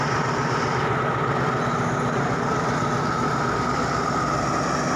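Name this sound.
train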